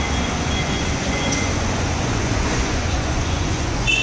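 Steady road traffic noise with a deep, even rumble.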